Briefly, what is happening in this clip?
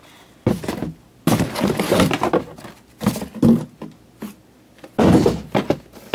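Cardboard boxes of trading cards being handled and set down on a table: irregular knocks, thuds and scraping rustles.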